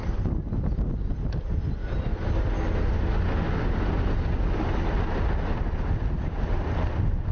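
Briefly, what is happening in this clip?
Mercedes-Benz O 405 city buses running: an articulated O 405 GN pulls past close by with a heavy engine rumble.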